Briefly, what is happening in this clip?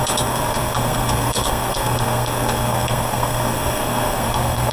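Typing on a computer keyboard.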